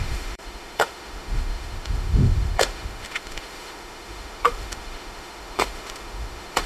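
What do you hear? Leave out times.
Small axe chopping and splitting birch logs.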